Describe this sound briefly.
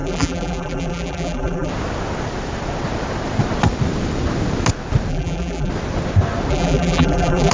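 Computer mouse clicking.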